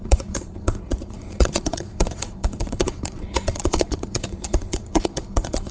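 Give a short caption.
Typing on a computer keyboard.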